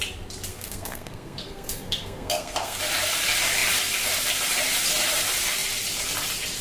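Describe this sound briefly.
Mustard seeds and urad dal frying in oil in an aluminium kadai, stirred with a steel slotted spoon. First come scattered sharp clicks and scrapes of the spoon against the pan.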